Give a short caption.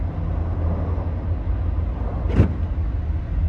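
Cumbre Vieja volcano erupting: a steady low rumble from the lava-fountaining vents, swelling briefly several times.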